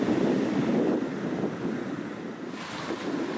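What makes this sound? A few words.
wind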